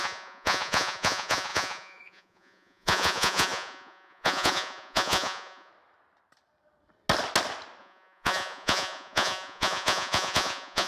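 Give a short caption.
Pistol shots fired in fast pairs and short strings during an IPSC practical shooting stage, each crack with a short echo.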